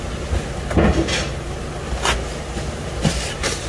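A single sharp knock about a second in, followed by a couple of lighter clicks, over a low steady background hum.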